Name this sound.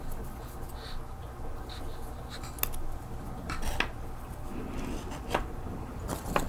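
puzzle pieces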